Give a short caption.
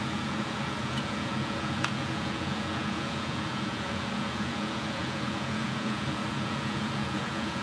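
Steady hum of a kitchen exhaust fan.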